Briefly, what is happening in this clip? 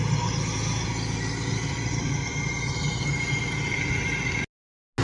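Crawler rice combine harvester engine running steadily as the machine travels across the field.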